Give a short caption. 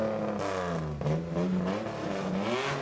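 Off-road race car's engine revved repeatedly in place.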